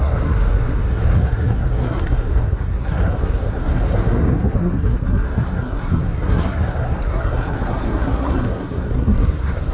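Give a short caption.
Wind buffeting an action camera's microphone over the rolling rumble of mountain bike tyres on a dirt trail during a fast descent.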